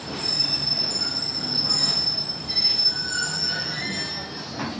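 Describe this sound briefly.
Passenger train coaches rolling past a station platform as the train pulls in, the wheels clicking over rail joints.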